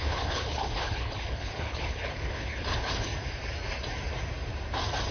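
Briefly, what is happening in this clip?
Double-stack container train of well cars rolling past at close range: a steady low rumble, with wheels clacking over rail joints and brief high wheel squeals now and then.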